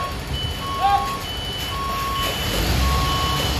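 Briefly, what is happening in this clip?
Heavy truck's diesel engine running under load while it pulls a lowboy trailer carrying a crawler crane.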